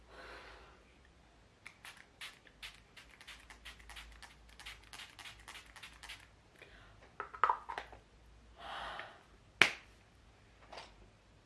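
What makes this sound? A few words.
spray bottle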